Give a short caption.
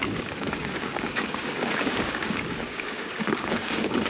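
Marin Alpine Trail E2 electric mountain bike rolling over rough singletrack: steady tyre noise on dirt.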